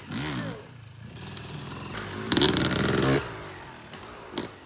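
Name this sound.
dirt bike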